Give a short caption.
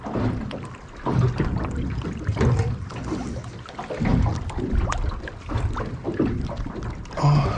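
Wind buffeting the microphone in irregular gusts, with water lapping against the side of a small boat that is stopped.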